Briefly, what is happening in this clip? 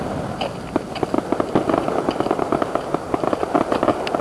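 Fireworks display.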